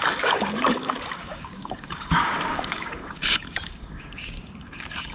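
Water splashing and swirling beside a kayak as a hooked wels catfish thrashes at the surface, with a few short sharp splashes or knocks, the brightest about three and a half seconds in.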